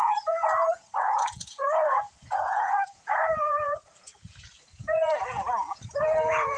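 Rabbit hounds baying: a string of short repeated bawls, a brief lull, then several voices overlapping near the end, the pack giving tongue as they run a swamp rabbit's trail.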